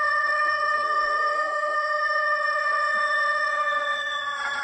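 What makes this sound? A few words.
rooster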